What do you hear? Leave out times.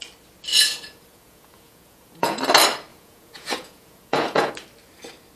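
Plates and cutlery clattering on a tabletop as dishes are pushed aside and containers set down: a string of separate clinks and knocks.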